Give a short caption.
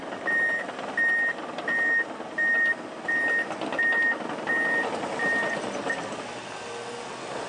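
Crawler bulldozer's diesel engine running.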